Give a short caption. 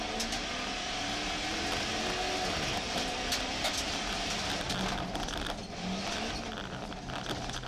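Jeep Grand Cherokee's engine heard from inside the cabin, driven hard on a dirt rally stage: the engine note repeatedly climbs and drops under acceleration, over constant road noise with clicks and rattles.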